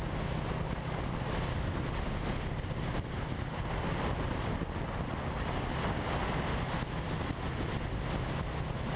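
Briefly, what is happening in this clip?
Motorcycle engine running at a steady cruising speed, its pitch unchanging, with wind rushing over the camera microphone.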